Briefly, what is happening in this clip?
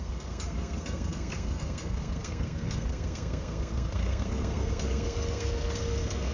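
1941 Farmall H tractor's four-cylinder engine running with a Gehl corn chopper-blower driven off its PTO shaft: a steady low engine rumble with a dense mechanical rattle.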